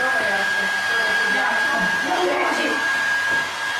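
Steady machine noise with a constant high whine, with children's voices faintly in the background.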